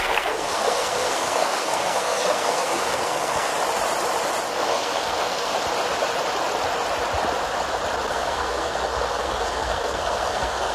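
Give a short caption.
Water running along a levada, a narrow irrigation channel: a steady rushing and trickling flow.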